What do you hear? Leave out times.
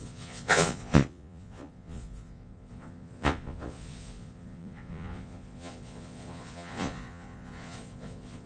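Paper or plastic wrapping being torn and crinkled, with scattered clicks and knocks from things being handled on a desk.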